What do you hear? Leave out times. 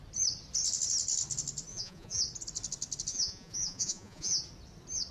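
Scarlet-backed flowerpecker calling: rapid runs of very high, thin chirping notes in short bursts, one after another with brief gaps.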